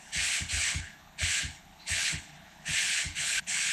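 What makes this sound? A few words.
spray gun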